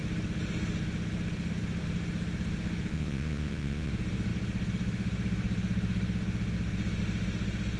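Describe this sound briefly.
De Havilland Beaver's nine-cylinder Pratt & Whitney radial engine running steadily at low power, heard from inside the cockpit as the floatplane taxis on the water.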